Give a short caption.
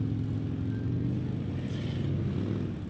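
Harley-Davidson police motorcycles' V-twin engines running at low speed, their pitch rising and falling with small throttle changes as the bikes are worked through a tight cone course. A couple of sharp clicks are heard.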